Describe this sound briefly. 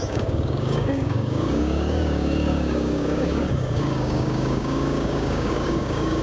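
A TVS commuter motorcycle's single-cylinder engine running steadily while being ridden.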